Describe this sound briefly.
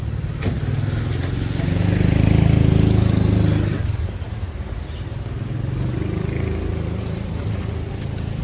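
Street traffic.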